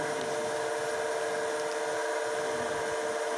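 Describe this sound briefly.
A steady machine hum: a constant whine with a hiss over it, unchanging in level and pitch.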